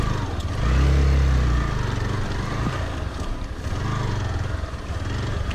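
Motorcycle engine working hard in deep mud, its note swelling about a second in and then easing and rising again with the throttle, over steady noise from wind and the churning wheels.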